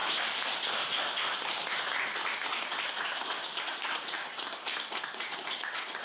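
A small audience applauding, with dense clapping that thins into more separate claps near the end.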